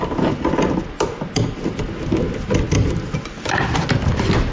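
A rubber air-intake elbow being worked off by hand, with irregular clicks, knocks and rubbing scrapes of rubber against the surrounding parts.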